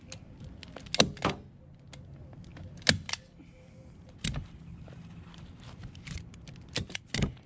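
Staple gun firing staples through a jet ski seat cover into the seat base: about seven sharp clacks, mostly in quick pairs, with handling noise between them.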